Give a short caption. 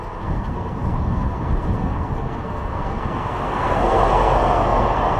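Road noise of bicycle riding filmed on a GoPro Hero 3: a steady rumble of wind on the microphone and tyres on asphalt.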